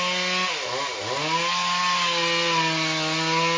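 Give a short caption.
Chainsaw cutting into the base of a tree trunk, running at high revs, its pitch dipping sharply and recovering again and again as the chain bogs down in the wood.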